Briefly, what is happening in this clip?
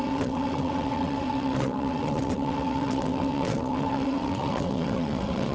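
1958 Ford F100 panel truck engine pulling while driving: its pitch climbs under acceleration.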